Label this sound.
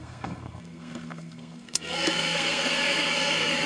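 blower motor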